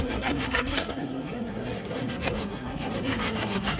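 A hand blade sawing through an expanded-polystyrene (tecnopor) block in quick back-and-forth strokes, a dry rasping rub. A steady low hum runs underneath.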